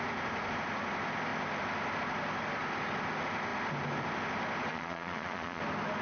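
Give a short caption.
A fire truck's engine running steadily, a constant drone with a steady hum that neither rises nor falls.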